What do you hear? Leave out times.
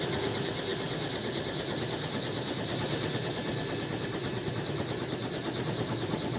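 Light helicopter running on the ground close by, a loud, steady engine-and-rotor sound with a rapid, even pulsing.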